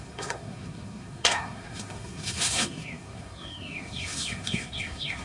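A songbird calling: two falling whistles, then a quick run of about six falling chirps in the second half. Earlier, about a second in, a sharp clank with a brief metallic ring, the loudest sound, followed by some rustling handling noise.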